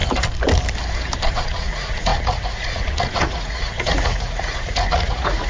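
Scattered light clicks and taps from a spinning rod and reel being handled, at irregular times, over a low steady rumble.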